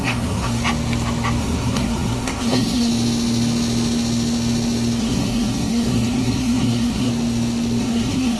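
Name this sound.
dog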